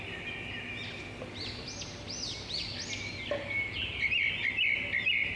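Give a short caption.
Small birds chirping in repeated bursts of rapid high notes, with a few sharp clinks of a spoon or spatula against metal cookware.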